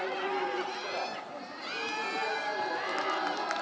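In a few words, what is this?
shouting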